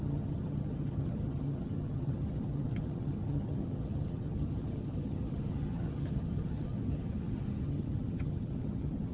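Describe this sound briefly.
Steady road noise from a car driving on a wet, slushy freeway: tyres hissing on the wet surface over a low engine and drivetrain hum, heard from inside the car.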